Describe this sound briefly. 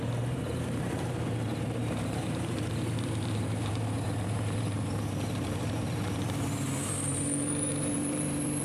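Caterpillar-powered semi truck's diesel engine pulling hard under load against a weight sled.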